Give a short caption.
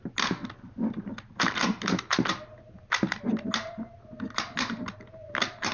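Rubik's Clock puzzle being solved by hand: sharp, irregular clicks, sometimes in quick runs, as its pins are pushed and its dials are turned.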